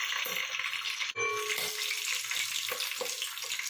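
Green chillies and whole spices sizzling and crackling in hot oil in a non-stick pot, stirred with a spatula at first. It is a steady frying hiss peppered with small pops, with a brief break about a second in.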